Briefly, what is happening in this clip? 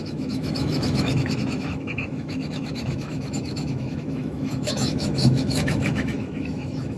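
Steady rubbing and scrubbing on the black plastic body of a Kodak Instamatic 300 camera, wiping off white oxidation from the plastic.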